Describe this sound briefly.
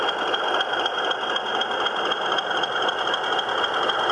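LokSound XL v4.0 DCC sound decoder in an O gauge class 20 diesel model, playing the English Electric diesel engine running steadily through the loco's small speaker.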